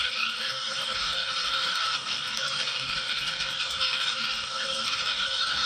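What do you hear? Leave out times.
Mooz desktop CNC's spindle running with a steady high whine while a 0.1 mm-tip engraving bit carves into a wooden block.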